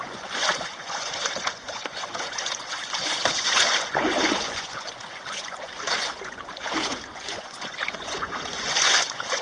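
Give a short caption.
Water splashing and sloshing along a sea kayak's hull as it is paddled through choppy water.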